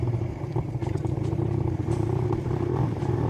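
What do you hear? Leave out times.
Motorcycle engine running steadily while riding in traffic, heard from on the bike. Its pitch rises and falls slightly a few times as it speeds up and eases off.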